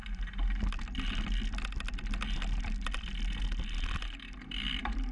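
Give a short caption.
Mountain bike being ridden fast over an indoor dirt and wood track, heard close up from a camera mounted on the bike: a steady tyre rumble and wind on the microphone, with frequent clicks and knocks as the bike rattles over bumps.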